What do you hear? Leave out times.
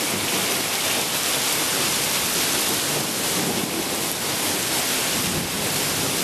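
Heavy rain pouring down in a steady downpour on pavement and cars.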